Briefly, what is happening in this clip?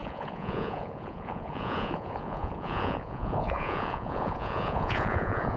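Muffled, low underwater churning from a wave breaking over a submerged GoPro housing.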